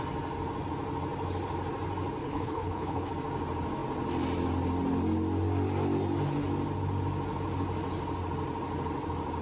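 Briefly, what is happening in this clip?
Steady machine hum with a held tone in a workshop, with a few light clicks.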